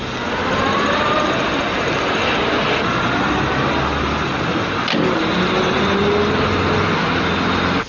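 A car engine picking up speed, its pitch rising, with a single sharp knock about five seconds in, then the engine rising in pitch again.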